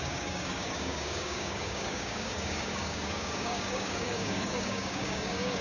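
Steady rush of the Rain Vortex, a tall indoor waterfall pouring from an opening in a glass dome into its basin, with a murmur of crowd voices underneath.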